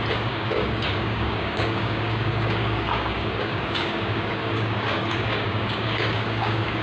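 Close-up mukbang chewing with the mouth full: irregular wet mouth clicks and smacks over a steady low hum.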